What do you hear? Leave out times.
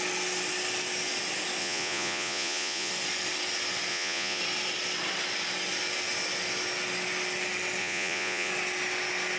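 Small floating fish feed extruder running steadily under its electric motor, a constant hum over an even rushing, grinding noise as it turns out pellets.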